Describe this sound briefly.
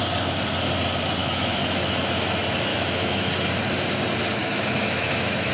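Diesel engine of a Hino cargo truck running steadily as it drives up and passes close by, over the hum of other road traffic.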